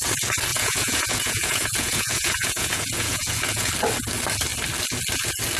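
Two eggs frying in oil in a seasoned cast iron skillet, a steady sizzle.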